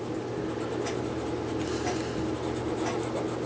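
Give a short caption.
Raw Sienna Crayola wax crayon rubbing across fabric in many short, quick shading strokes, a soft continuous scratching.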